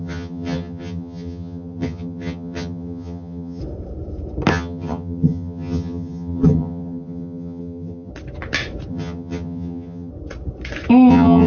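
A deck of tarot cards handled and dealt by hand, with scattered soft flicks and taps as cards slide off the deck and are laid on a stone countertop. About eleven and a half seconds in, a short hummed voice falls in pitch.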